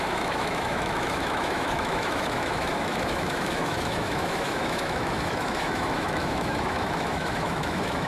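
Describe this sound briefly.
Diesel engine of a tracked rice-field tractor idling steadily, a loud continuous rumble and clatter.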